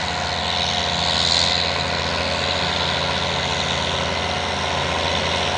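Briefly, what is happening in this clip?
Sugarcane harvester's diesel engine and cutting machinery running steadily under load with a deep hum, growing louder as the machine comes closer.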